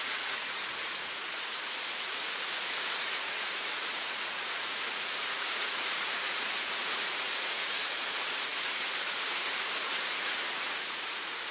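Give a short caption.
Steady rushing and washing of choppy sea water, an even hiss without a distinct engine note.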